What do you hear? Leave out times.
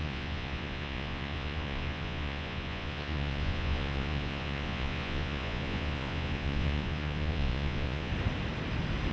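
Sea surf rushing and breaking in a steady wash, with low wind rumble on the microphone.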